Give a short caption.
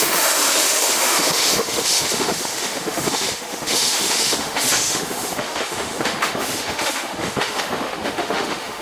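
Passenger train running downhill, with rushing wind and rapid wheel clatter over the rails, while a long train on the next track passes close alongside.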